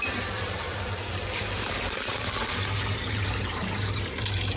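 Water and rice bubbling and hissing in the cooking pot on the stove, a steady seething that swells a little midway, over a steady low hum.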